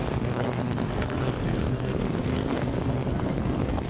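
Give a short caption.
FPV drone's motors and propellers running steadily, heard through its onboard camera: a steady low hum under a dense rush of wind on the microphone.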